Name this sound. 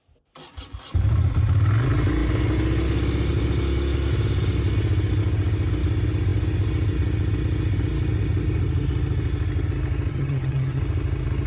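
motorcycle engine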